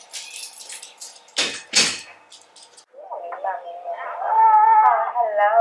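Two sharp thumps about one and a half seconds in, then a baby's wavering, high-pitched cry or fussing call that swells and holds through the last few seconds.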